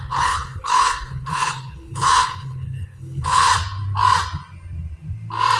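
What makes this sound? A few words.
raven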